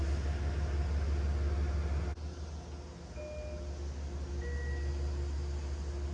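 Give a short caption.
A train running through the station.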